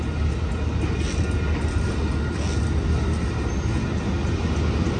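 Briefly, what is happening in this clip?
Amtrak Superliner bilevel passenger cars rolling past close by: a steady low rumble of steel wheels on the rails.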